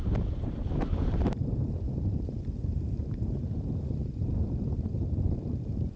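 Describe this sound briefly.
Strong mountain gale buffeting the microphone: a loud, rushing wind noise heaviest in the low end.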